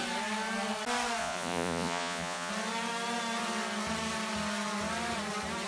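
Quadcopter drone's electric motors and propellers buzzing, the pitch rising and falling as the motors speed up and slow down.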